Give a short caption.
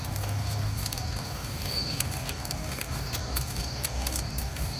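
Steady insect chirping, a short high tone repeating over and over, over a low rumble that swells a few times.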